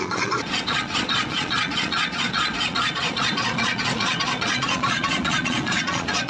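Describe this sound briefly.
Dhiraj electric chaff cutter chopping dry maize stalks.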